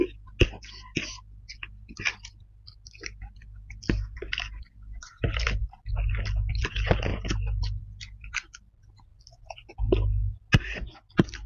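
Close-miked chewing and slurping of fried flat rice noodles (kway teow), a stream of short irregular wet smacks and clicks, with forks clicking against the plate.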